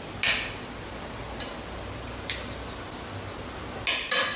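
Spoon clinking and scraping against a plate a few times as food is scooped up, with two sharper clinks in quick succession near the end.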